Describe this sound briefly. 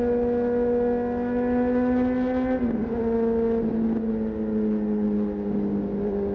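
Honda CBR600RR inline-four engine through a Leo Vince aftermarket exhaust, heard on board while riding at steady mid revs.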